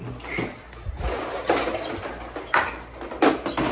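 Bustle of children moving about and handling their baskets: rustling and shuffling, with three sharp knocks in the second half, the first the loudest.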